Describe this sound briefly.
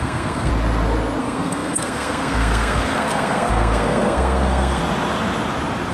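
Outdoor ambience of road traffic.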